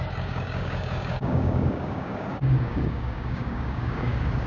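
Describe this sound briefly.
Truck engine running, heard at the tailpipe, in a few short clips joined by sudden cuts.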